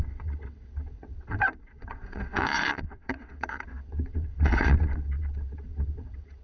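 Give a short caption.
Low wind rumble and buffeting on a camera mounted atop a sailing kayak's mast, with scattered knocks and rattles from the mast and rigging.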